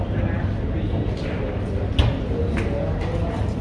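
Billiard hall ambience: a murmur of voices with one sharp click about two seconds in, typical of carom balls striking each other, and a few fainter clicks around it.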